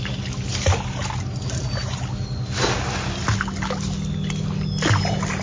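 Water trickling and sloshing around a small boat in a canal, over a steady low hum, broken by three sharp knocks about a second, three and a half seconds and five seconds in.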